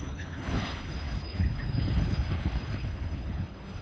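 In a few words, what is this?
freight train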